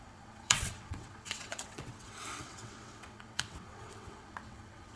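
Light clicks and taps of plastic prying tools, a plastic card and a plastic opening pick, handled against a smartphone's edge and the work surface, with a brief soft rustle around the middle. The sharpest click comes a little under a second in.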